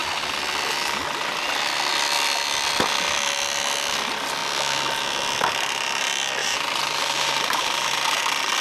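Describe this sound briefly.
Stones knocking against one another as they are laid to line a ditch.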